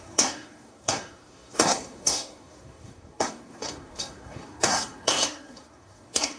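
Metal spatula scraping and clinking against a metal kadhai, in irregular strokes about every half second, as chopped nuts and grated coconut are stirred and roasted in ghee. Some strokes leave a faint metallic ring.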